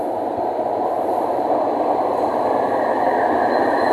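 Tram approaching through the tunnel and entering an underground station: a steady rumble of wheels on rail that grows louder throughout, with a thin high tone joining in near the end.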